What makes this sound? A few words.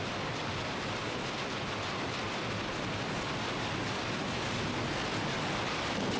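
earthquake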